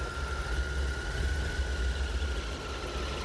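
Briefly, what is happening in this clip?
Electric drive motors and gearing of a 20-pound 6x6 RC plow truck running under load as it pushes heavy snow.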